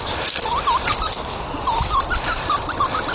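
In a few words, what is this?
pheasant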